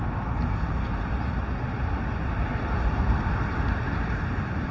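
Steady outdoor background noise: a low rumble with a hiss above it and no distinct bird calls standing out.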